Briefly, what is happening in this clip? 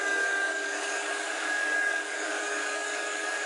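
Homemade drill press running and drilling holes through a plywood block: a steady motor whine over the noise of cutting.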